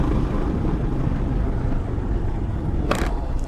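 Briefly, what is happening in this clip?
Motorcycle engine running on the move, mixed with heavy wind rumble on the microphone.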